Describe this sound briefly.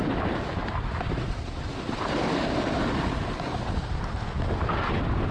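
Snowboard sliding and scraping over groomed snow during a run, mixed with wind rushing over the microphone.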